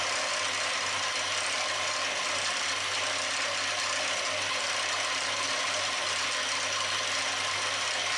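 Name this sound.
milling machine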